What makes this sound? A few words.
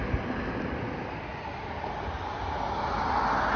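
traffic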